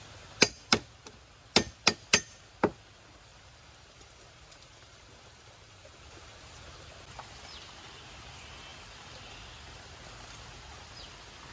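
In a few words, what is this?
cleaver chopping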